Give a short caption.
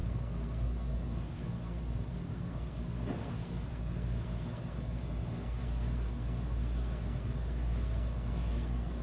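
Steady low rumble of room background noise.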